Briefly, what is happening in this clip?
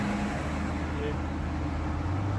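Car driving at highway speed on a wet road, heard from inside the cabin: a steady low engine and drivetrain hum under a constant hiss of tyres on the wet surface.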